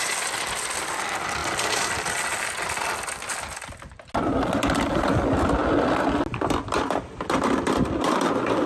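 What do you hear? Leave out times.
A crowd of glass marbles rolling through a long clear plastic pipe and tumbling out onto wooden slopes, a dense continuous clatter of clicks.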